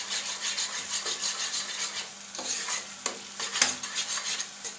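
A utensil stirring and scraping onions fried in tomato-pepper paste around a frying pan while the mixture sizzles. Quick, even strokes for about two and a half seconds, then slower, separate scrapes and taps.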